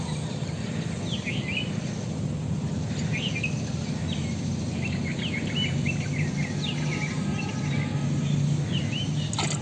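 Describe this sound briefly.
Outdoor birdsong: many short bird chirps and calls throughout, over a steady low background hum.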